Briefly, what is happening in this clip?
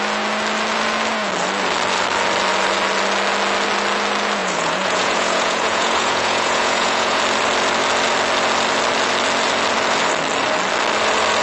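Motorcycle engine running at a steady cruise under heavy wind rush on the microphone.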